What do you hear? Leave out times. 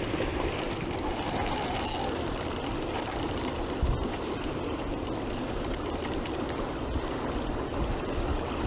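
Spinning reel being cranked.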